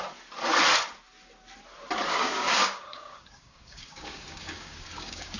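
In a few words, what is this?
water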